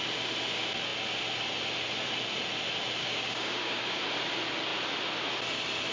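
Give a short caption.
Shop vacuum working as a coal-forge blower, running steadily and forcing air into the fire.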